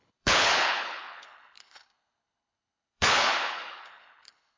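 Two shots from a Ruger Wrangler single-action .22 LR revolver, about three seconds apart, each echoing through the indoor range. About a second after each shot come two light clicks as the hammer is thumbed back for the next shot.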